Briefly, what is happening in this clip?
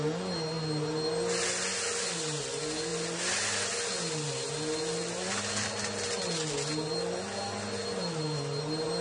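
Upright bagless vacuum cleaner running on carpet.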